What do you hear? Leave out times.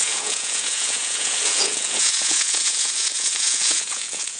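Close-miked mukbang eating sounds.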